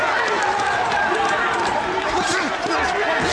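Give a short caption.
Ringside voices of men shouting and calling out through a boxing bout, overlapping without a break. Several sharp slaps of gloves landing are heard over them.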